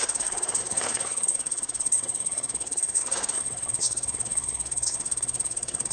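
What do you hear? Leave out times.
An insect's steady, high-pitched pulsing trill.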